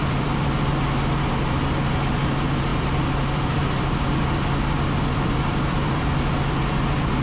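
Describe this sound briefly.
Helicopter engine and rotors running: a steady, loud drone with a strong low hum.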